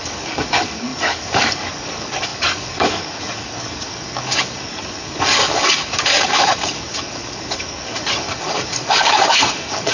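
A wooden staff swung and thrust in a xingyi staff form: whooshing rushes as it cuts through the air, with scuffing footwork and a few sharp knocks, the loudest about two and a half seconds in.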